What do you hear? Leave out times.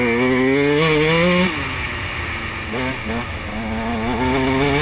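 2008 KTM 125 EXC two-stroke single-cylinder dirt bike engine under way, heard from the rider's helmet.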